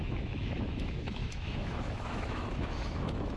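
Wind buffeting the microphone of a camera on a mountain bike riding at speed, over a steady low rumble of tyres on tarmac and gravel, with scattered sharp clicks and rattles.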